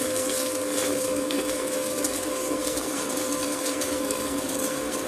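A steady, faint machine hum with two held tones under a constant hiss.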